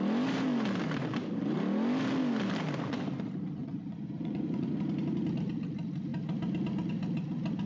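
Toyota 1UZ-FE 4.0 L V8 running on an engine stand with open exhaust, quite noisy: revved three times, then idling steadily before cutting off suddenly near the end. It holds a good idle even though the engine has a burnt valve.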